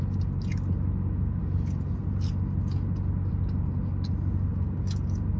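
Steady low hum of an idling BMW heard inside its cabin, with a few faint clicks.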